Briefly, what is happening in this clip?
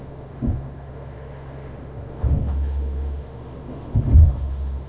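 Small boat's hull pounding through rough swells.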